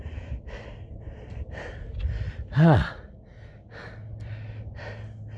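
A hiker panting hard on a steep uphill climb, about two heavy mouth breaths a second. Near the middle comes one short, loud voiced exhale that rises and then falls in pitch.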